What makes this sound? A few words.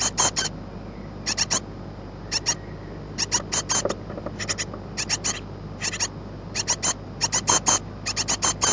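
bird chicks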